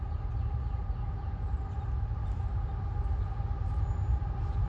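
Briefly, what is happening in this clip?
Distant CSX freight train's diesel locomotives approaching: a steady low rumble with a few steady engine tones, growing gradually louder.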